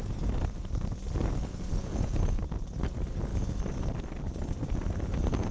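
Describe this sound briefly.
Wind buffeting the microphone of a moving scooter, over a motor scooter engine running.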